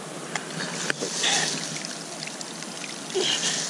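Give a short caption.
Steady rush of flowing water at the spillway, with scattered clicks and rustles of footsteps and handling on the wet, grassy bank.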